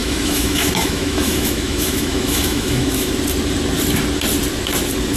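Silicone spatula scraping thick ground-peanut paste off the sides of a plastic food processor bowl, faint, with a few light taps against the bowl.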